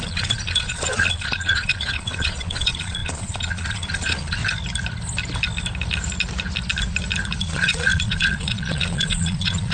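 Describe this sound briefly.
Bells on grazing white zebu-type cattle clinking and jingling on and off as the animals move their heads.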